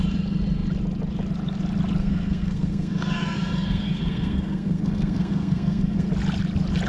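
Boat's outboard motor idling, a steady low drone. A fainter higher whine with several even tones comes in at the start and again for about two seconds from around three seconds in.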